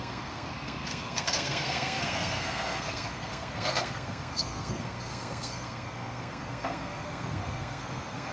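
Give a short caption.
A vehicle engine running steadily amid street noise.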